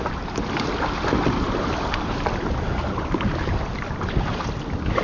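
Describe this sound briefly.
A kayak paddled through rough open-sea swells: water rushing and splashing against the hull in irregular surges.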